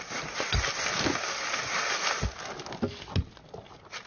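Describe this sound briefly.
Soil and grit being shaken through a round hand sieve and falling into a metal wheelbarrow, heard as stretches of rushing, rattling sound, mixed with sharp knocks and scrapes of a shovel digging stony ground.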